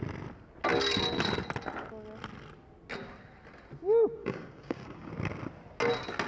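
Skateboard wheels rolling on hard ground and board impacts. A loud roll starts about a second in, sharp clacks follow in the middle, and another roll starts near the end.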